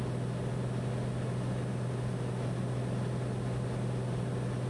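Steady in-cockpit drone of a Cessna 208B Caravan's Pratt & Whitney PT6A turboprop engine and propeller in descending flight, with a strong low hum under an even rushing noise.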